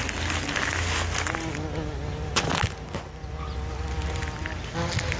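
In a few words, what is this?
bumblebee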